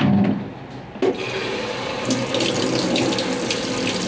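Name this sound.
washing machine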